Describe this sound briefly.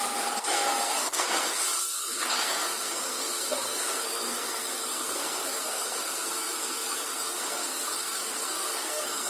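Steady hissing machinery noise from a tube-processing machine running in a factory hall.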